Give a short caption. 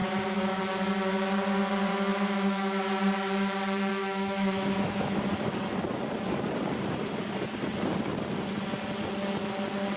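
Multirotor drone's motors and propellers humming at a steady pitch, heard close up, over a rush of wind noise. The hum breaks off and shifts pitch a few times as the throttle changes.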